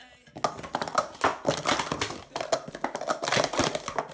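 Speed Stacks plastic cups clattering rapidly as they are stacked up and down in a sport-stacking cycle sequence, a fast run of light plastic clicks and knocks that starts about half a second in.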